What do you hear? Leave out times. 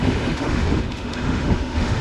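Mountain bike rolling fast along a dirt singletrack: tyres on the dirt and the bike rattling over roots and bumps, with a continuous rumble and irregular knocks.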